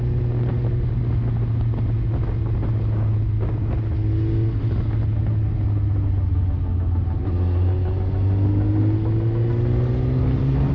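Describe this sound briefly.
Suzuki GSX-R1000 inline-four with an Akrapovic full exhaust, riding along with wind rushing over the microphone.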